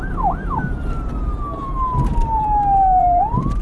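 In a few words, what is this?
siren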